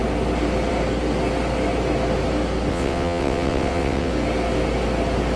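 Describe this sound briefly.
Océ Colorado 1650 wide-format UVgel roll printer running while it prints.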